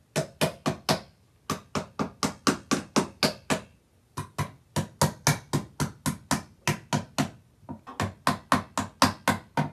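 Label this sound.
drumstick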